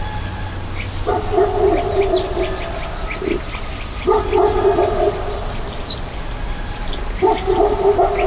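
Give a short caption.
Domestic hens clucking with repeated drawn-out calls, with small birds chirping around them.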